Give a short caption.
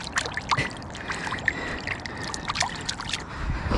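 River water splashing and sloshing irregularly as a freshly gutted brown trout is rinsed by hand in the shallows to wash off its slime coat.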